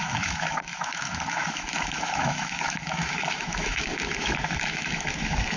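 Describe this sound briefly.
Underwater recording.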